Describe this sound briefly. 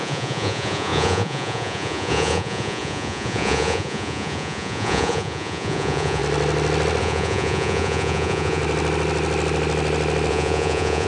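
Pulling truck's engine at full throttle.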